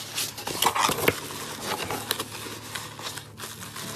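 A small cardboard box being opened and handled by hand, with flaps rustling and bubble-wrap packaging crinkling, plus a few light taps and scrapes.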